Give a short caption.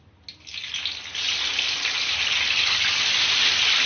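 Marinated tempeh slices deep-frying in hot oil in a wok.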